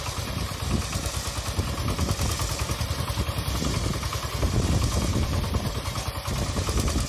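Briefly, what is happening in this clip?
Kentavr MB 1010DE-6 walk-behind tractor's single-cylinder diesel engine running steadily under load while it tows a trailer of firewood over frozen ground.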